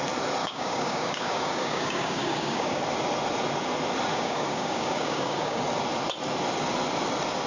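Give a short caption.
Oil sizzling steadily in a wok as chicken cartilage fries dry, with a few scattered sharp knocks of the utensil against the wok.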